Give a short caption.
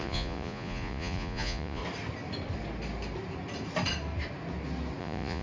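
A ladle clinks against a steel mixing bowl and the iron griddle as okonomiyaki batter is ladled out and spread into thin crepes. The sharp clinks are scattered over steady kitchen background noise.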